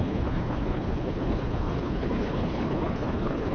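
Steady rushing roar of high water pouring through a dam's open spill gates and churning in the tailwater below.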